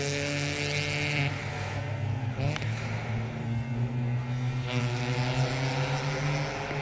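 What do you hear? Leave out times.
Small four-cylinder race cars (Spec Miata and B-Spec) running at speed on a wet circuit.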